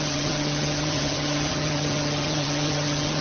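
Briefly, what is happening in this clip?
Steady hiss with a low electrical hum and no other sound: the background noise of a soundtrack that has gone silent.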